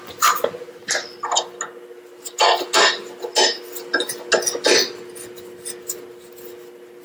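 Irregular sharp metal clicks and clinks as a thread-cutting die is fitted onto the end of an aluminum rod clamped in a bench vise, busiest around the middle and dying away in the last couple of seconds, over a faint steady hum.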